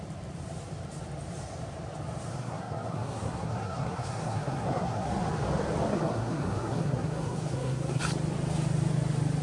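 A motor vehicle's engine running, a steady low hum that grows louder over several seconds and then holds steady, with a few faint sharp clicks near the end.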